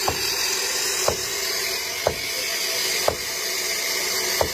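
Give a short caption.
Electric concrete slab cutter with a 14-inch blade, wet-cutting through a concrete roof slab: a steady high grinding hiss.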